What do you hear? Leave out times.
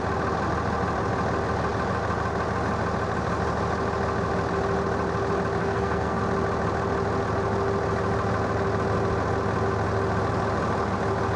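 Level crossing warning bell ringing continuously while the crossing is closed.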